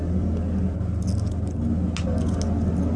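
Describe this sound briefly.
Small metal screws being handled and fitted through the holes of a metal CPU-cooler mounting bracket. A few faint, light clicks sound over a steady low hum.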